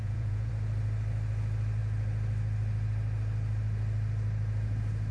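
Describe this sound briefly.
The engine of a small ferry boat running steadily under way, a deep continuous drone.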